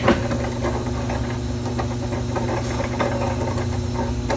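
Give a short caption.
Scattered light clicks and clinks of steel wire rope and wire rope clamps being handled and adjusted by hand.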